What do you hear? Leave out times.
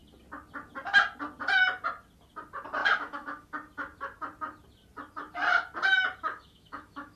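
A flock of hens and chicks.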